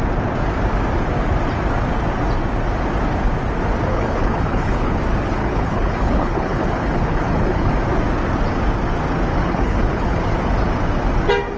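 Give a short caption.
Diesel bus engines running at a busy bus terminal as an intercity coach drives past, with a steady wash of traffic noise.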